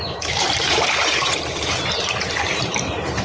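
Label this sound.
pouring water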